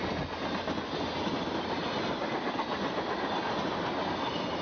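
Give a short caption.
Burlington Northern freight train of tank cars and boxcars rolling past close by: a steady rumble, with the wheels clicking over rail joints.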